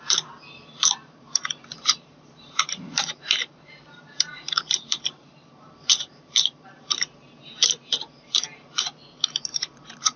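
Computer keyboard typing: single keystrokes at an uneven pace, about two a second with short pauses, as a password is typed in.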